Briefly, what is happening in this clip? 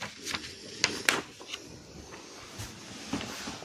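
Pages of a large book being turned by hand: paper rustling and flapping.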